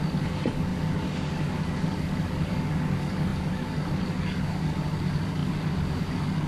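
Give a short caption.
A steady low machine hum.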